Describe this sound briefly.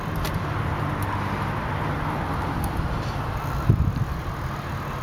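Road traffic passing on the street alongside.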